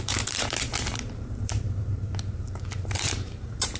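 Plastic packaging crinkling, with sharp clicks of small metal collectible coins being handled. The clicks come thick in the first second or so, then scattered, with another cluster about three seconds in.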